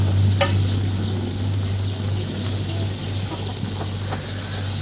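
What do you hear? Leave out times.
Curry bubbling and sizzling in a metal kadai while a wooden spatula stirs and scrapes it, with sharp knocks now and then.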